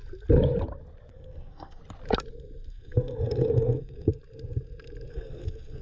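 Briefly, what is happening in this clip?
Muffled underwater sound from a camera held below the surface: water gurgling and rushing in irregular low surges, with scattered sharp clicks throughout.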